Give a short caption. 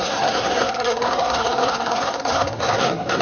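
Electric hand mixer running, its motor whirring and the beaters rattling as they whip a mixture in a bowl.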